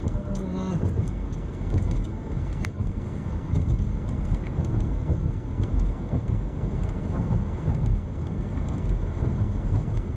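Road noise heard inside a moving car: a steady low rumble of tyres on a concrete bridge deck, with frequent small knocks and rattles through it.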